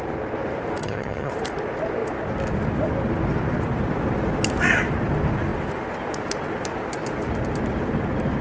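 A brief animal call about four and a half seconds in, over steady outdoor background noise with scattered faint clicks.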